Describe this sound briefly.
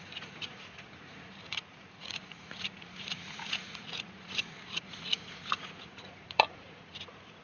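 Small kitchen knife cutting through a raw carrot held in the hand, chopping it into fine slivers: a string of crisp, irregular clicks.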